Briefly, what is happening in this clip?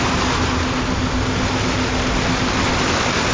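Recorded ocean surf.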